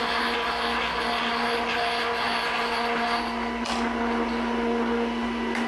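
Festool Conturo KA 65 edge bander running as it feeds and presses edge banding onto a panel edge: a steady motor hum with hiss, broken by two sharp clicks about three and a half and five and a half seconds in.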